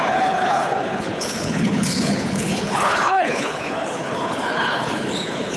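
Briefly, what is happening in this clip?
Arena sound during a foil fencing bout: fencers' shoes thudding and squeaking on the piste, with voices and shouts echoing through a large hall.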